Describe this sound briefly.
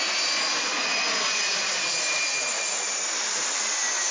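Jet airliner passing low overhead.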